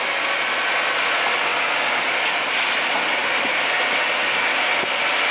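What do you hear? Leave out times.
Classic Mercedes-Benz LA 911 B truck driving along a road, its diesel engine running under steady road noise.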